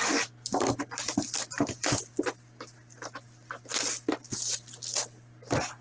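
A cardboard hockey card box being handled and opened by hand: a run of short rustles, scrapes and taps of the card stock, with a sharper knock near the end.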